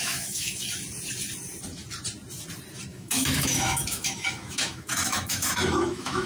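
Light clattering and clicking of hard objects being handled while a small bathroom is cleaned, starting about halfway through and lasting a few seconds, followed by a faint steady hum.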